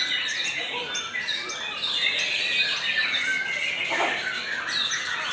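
Caged white-rumped shamas (murai batu) singing all at once, a dense unbroken tangle of overlapping whistles, chirps and trills.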